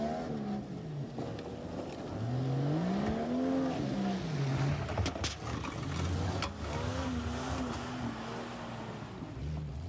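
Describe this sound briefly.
Jeep Cherokee XJ engine revving hard, its pitch rising and falling again and again as the Jeep slides around on wet mud.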